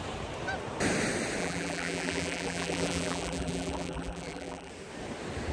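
Waves on Lake Ontario washing and breaking against a seawall, with strong wind buffeting the microphone; the sound shifts abruptly about a second in.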